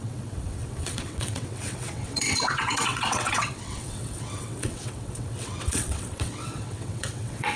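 Painting supplies handled on a tabletop: light taps and clicks, with a louder bout of clinking and rattling about two and a half seconds in, and a couple of single sharp clicks near the end.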